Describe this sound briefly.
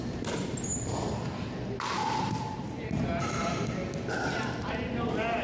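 Pickleball rally.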